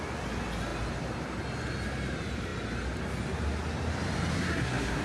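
Steady low rumble of motor traffic with a general outdoor hiss.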